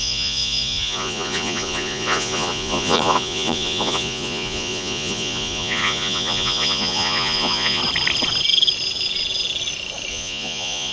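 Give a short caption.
Night insects chirping in a steady repeating pattern.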